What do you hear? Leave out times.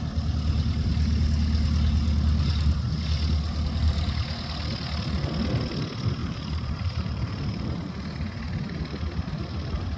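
Single-engine light aircraft's piston engine running at low power as the plane taxis, a steady low drone.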